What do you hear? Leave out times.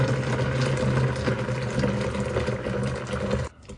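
Freshly boiled water being poured into a plastic bowl in a stainless steel sink.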